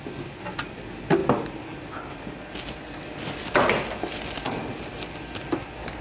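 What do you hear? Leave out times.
Scattered knocks, clicks and rubs of metal parts being handled, as tap handles are screwed back onto stainless beer faucets.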